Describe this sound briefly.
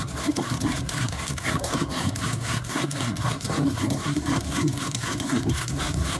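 Ginger slicing machine running, a steady motor hum under a rapid, even chatter of its rotary blades cutting ginger roots into chips.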